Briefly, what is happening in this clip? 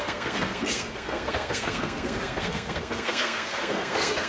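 Canadian Pacific freight cars rolling past close by: a steady rumble of wheels on rail with a running clickety-clack of wheels over rail joints.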